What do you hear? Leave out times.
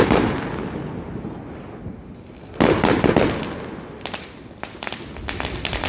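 Fireworks going off: volleys of rapid sharp bangs and crackling as shells launch from the ground and burst overhead, coming in several bursts separated by brief lulls.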